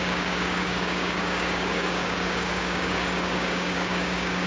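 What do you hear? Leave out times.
Steady low hum and hiss of an old film soundtrack.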